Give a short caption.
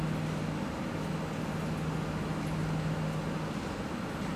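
Steady hum of a Singapore MRT train standing at a platform with its doors open.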